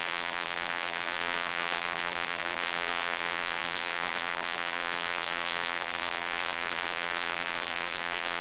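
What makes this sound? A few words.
applause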